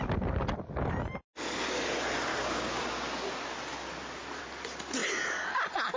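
A woman's high voice in wind, cut off abruptly about one and a half seconds in. Then a steady rush of water flowing across a road, with a short cry near the end as a skimboarder falls into it.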